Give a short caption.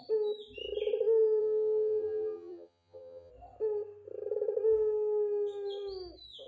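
Ringneck dove (Barbary dove) cooing.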